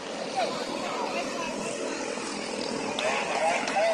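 Several quarter midget race cars' small Honda engines buzzing together as they lap the oval, a steady engine drone with spectators' voices faintly mixed in.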